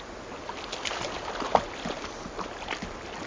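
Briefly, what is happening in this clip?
Water swishing and splashing around an angler's waders as he wades in a slow creek, in uneven surges.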